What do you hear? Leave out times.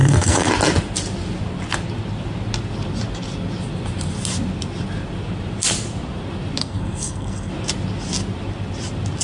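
Plastic shrink wrap on a watch box being slit with a folding knife and pulled away.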